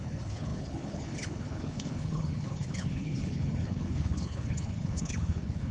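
A few faint, high-pitched chirping calls, each a quick downward sweep, scattered over a low steady background rumble.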